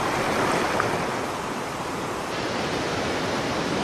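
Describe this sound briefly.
Steady rushing of whitewater river rapids, with no distinct events.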